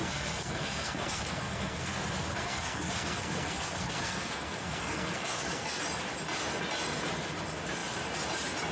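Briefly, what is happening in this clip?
Freight train wagons, tank cars and open gondolas, rolling steadily past with a continuous clickety-clack of wheels over rail joints.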